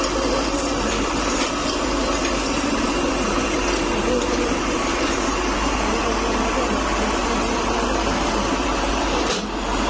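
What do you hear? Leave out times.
Pillar drill press running, its bit cutting into a steel truck kingpin blank.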